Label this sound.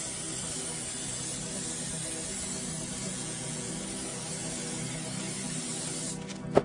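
spray can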